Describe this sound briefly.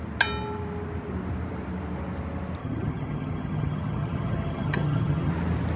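Dishware clinking.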